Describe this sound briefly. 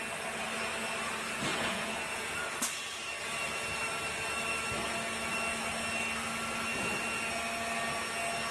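Trolley fire extinguisher filling machine running steadily through a fill cycle: a steady mechanical whine with several held tones.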